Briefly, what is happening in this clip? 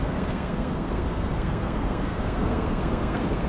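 Steady wind buffeting the microphone over sea water washing against a small boat's hull.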